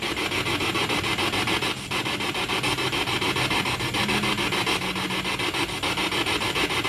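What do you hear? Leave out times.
Spirit box, a pocket FM radio made to scan without stopping and played through a small external speaker, sweeping down the FM band.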